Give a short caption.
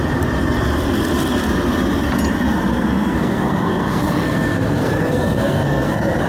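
Propane jet burner under a crawfish boil pot, running with a steady roar.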